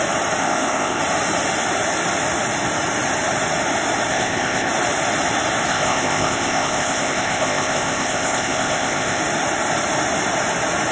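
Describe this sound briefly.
MAP gas torch burning with a steady hiss.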